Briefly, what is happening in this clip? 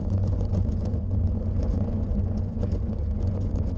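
Road bike riding over rough cobblestones (pavé): a loud, steady low rumble with constant clattering as the tyres and frame shake over the stones, heard through a camera mounted on the bike.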